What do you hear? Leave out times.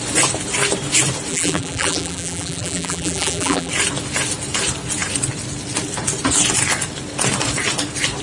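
Spatula stirring a thickening palm-jaggery halwa batter in a non-stick pan: soft, irregular wet slaps and scrapes with many short ticks.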